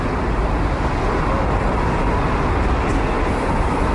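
City bus idling at a stop, a steady low engine rumble over street traffic noise.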